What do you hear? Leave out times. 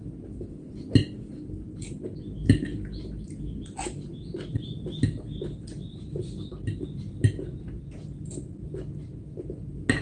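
A metal fork clinking and scraping against a ceramic plate while eating salad, in scattered, irregular strokes with quiet gaps between them.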